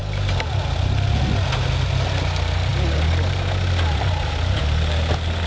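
Off-road 4x4's engine running steadily at low revs, a deep, even rumble.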